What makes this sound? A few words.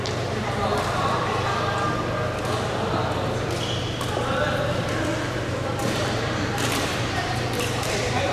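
badminton racket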